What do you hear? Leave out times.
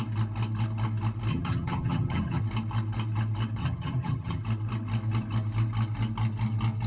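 1994 Ford Mustang SVT Cobra's 5.0-litre V8, fitted with a Steeda 19 camshaft, idling cold with a steady, even exhaust pulse and no revving.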